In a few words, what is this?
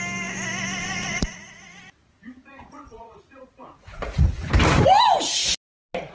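cat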